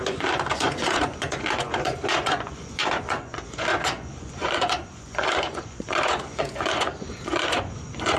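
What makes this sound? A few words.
ratchet wrench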